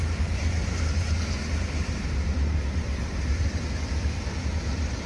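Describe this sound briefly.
Freight train pulling away: the locomotive's low rumble and the wagons' wheels rolling on the rails, steady and slowly growing quieter.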